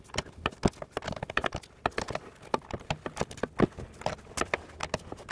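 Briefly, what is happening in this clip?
A 1999 Toyota Solara 3.0L engine being turned over by hand with a breaker bar, working against compression: a dense, irregular run of clicks and knocks.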